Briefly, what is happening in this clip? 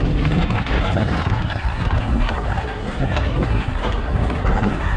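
Wind buffeting the microphone, with the rumble and rattle of riding fast down a rough trail.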